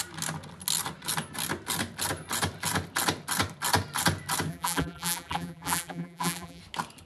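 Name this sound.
ratchet driver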